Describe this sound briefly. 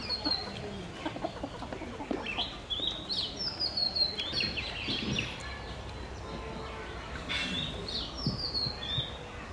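Bird calls.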